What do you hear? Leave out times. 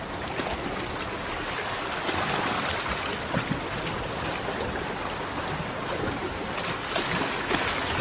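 Small lagoon waves lapping against a pontoon.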